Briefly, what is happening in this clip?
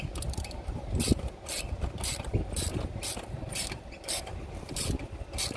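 Ratchet driver with a socket on a long extension being worked back and forth to tighten a mounting bolt.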